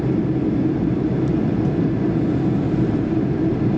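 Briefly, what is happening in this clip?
Steady cabin noise inside a Boeing 767-300 airliner in cruise or descent: a low, even drone of the jet engines and the air rushing past the fuselage, heard from a window seat over the wing.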